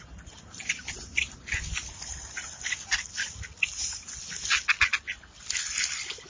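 Ducks and geese pecking and nibbling at bread held in a hand: many quick clicking bill snaps, with short duck calls mixed in.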